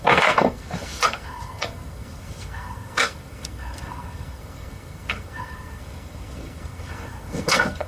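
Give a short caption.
Scattered sharp metallic clicks and knocks from a wrench on the crankshaft of a 2003 Dodge Grand Caravan's 3.3 V6, turned by hand from underneath to bring a piston up its bore with the cylinder head removed.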